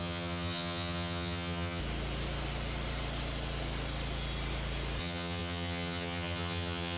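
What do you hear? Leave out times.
Wood-Mizer LT40 bandsaw sawmill cutting through a bare ash log: the engine runs steadily under load with the hiss of the band blade in the wood.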